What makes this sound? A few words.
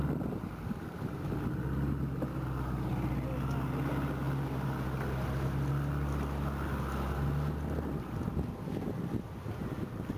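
boat engine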